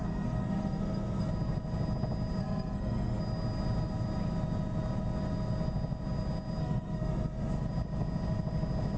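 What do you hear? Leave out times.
Tour helicopter in steady cruise, heard from inside the cabin: a constant low engine-and-rotor drone with several steady high-pitched whines over it.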